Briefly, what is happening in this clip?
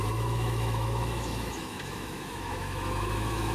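Heavy diesel engines of a backhoe loader and a tractor running, revving up in several surges and dropping back to idle.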